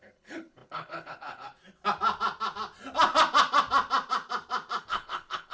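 A man laughing hard. After a few soft chuckles, a long run of loud, rapid "ha-ha-ha" laughter starts about two seconds in, peaks a second later and tails off near the end.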